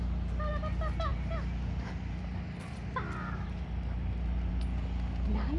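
A crow calling a few times, short pitched caws, over a steady low outdoor rumble.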